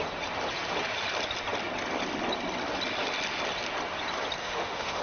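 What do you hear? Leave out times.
Steady mechanical clatter of many small clicks and rattles over a dense hiss, like machinery running.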